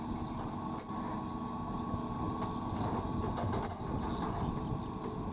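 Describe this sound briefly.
Hitachi EX200LC hydraulic excavator's diesel engine running steadily under load while it digs and spreads earth.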